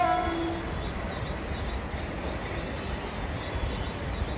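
Suburban electric local train approaching: the tail of its horn steps down in pitch and stops within the first second, followed by a steady low rumble.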